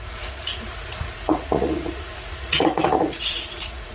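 Small hand tools being handled: a screwdriver and bits clicking and clinking against a plastic bit case, with a few single light clicks and then a short cluster of clinks near the three-second mark.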